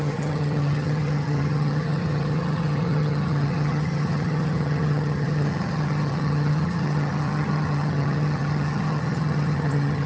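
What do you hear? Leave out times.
MerCruiser 350 TBI (5.7-litre V8) marine engine running loudly and steadily during a fuel pressure test.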